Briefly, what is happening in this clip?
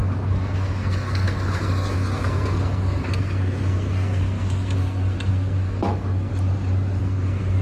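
Steady low hum and road noise of a car driving slowly.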